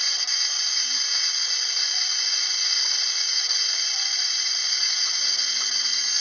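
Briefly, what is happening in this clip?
A 12-volt ignition coil, switched by a MOSFET circuit, firing a spark plug continuously: a steady, high-pitched hiss that does not let up.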